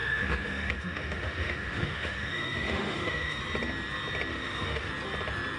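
Electric hand mixer running at a steady high whine, its twin beaters churning flour into batter, with light irregular clicking and rattling.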